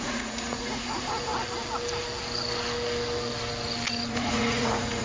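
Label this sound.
hum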